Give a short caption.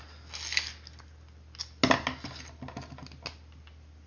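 Light plastic clicks and rattles as hands work a wire out of a solenoid coil's plastic connector plug.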